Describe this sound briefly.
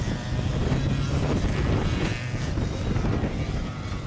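Off-road vehicle engine running, mixed with wind buffeting the microphone.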